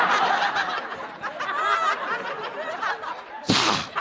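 Studio audience laughing together, with a short, loud hiss into the microphone near the end as the comedian imitates a cobra.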